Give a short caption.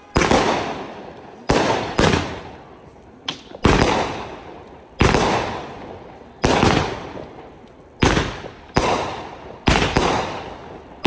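A 49-shot aerial fireworks cake firing shot after shot.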